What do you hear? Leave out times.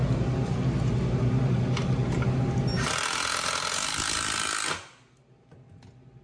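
Milwaukee cordless impact driver sinking a screw into a pine 2x2.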